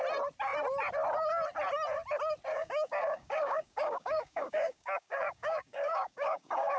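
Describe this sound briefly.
A pack of beagles baying as they run a rabbit's scent trail. First come short, separate chops.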